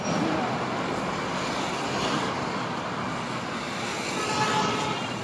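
Steady road traffic of cars, buses and motorbikes passing on a busy city road, with a brief vehicle horn near the end.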